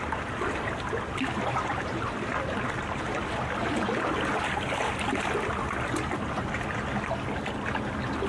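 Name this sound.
ambient noise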